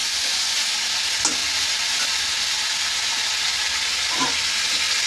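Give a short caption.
Chicken pieces sizzling steadily as they fry in hot mustard oil in a kadai, browning, with a few brief scrapes and taps of a metal spatula stirring them.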